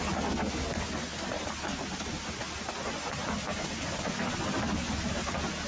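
Heavy wind-driven rain in a strong gale: a steady rushing hiss with wind buffeting the microphone in a low rumble, and many sharp ticks of drops striking close by.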